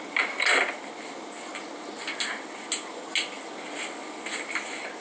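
A handful of faint, sharp clicks and taps, scattered irregularly over quiet room noise. The loudest comes just under a second in.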